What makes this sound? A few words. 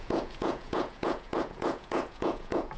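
leather boot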